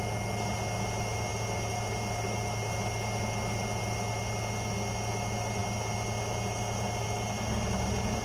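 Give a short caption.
Electric food processor motor running steadily, blending banana bread batter.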